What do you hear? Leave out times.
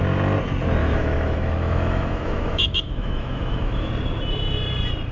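Yamaha R15 V3's single-cylinder engine running under the rider in town traffic.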